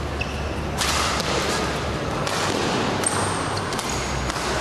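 Badminton rally: several sharp racket hits on the shuttlecock, roughly a second apart, with brief shoe squeaks on the court floor.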